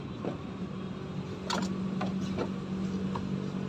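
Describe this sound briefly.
Handling noises in a small hatchback's trunk: a few light knocks and clicks.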